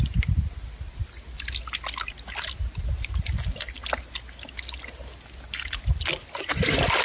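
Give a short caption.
Hands squelching and sloshing in wet mud and shallow water, with small scattered splashes.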